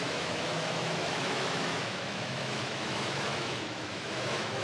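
Many demolition-derby truck engines running and revving together, blended into a dense, steady wash of noise that echoes in an indoor arena.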